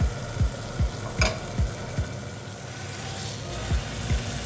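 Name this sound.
frying steak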